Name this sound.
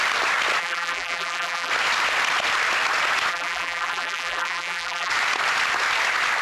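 applause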